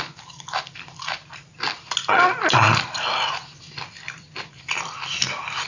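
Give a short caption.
Close-up chewing of microwaved broccoli.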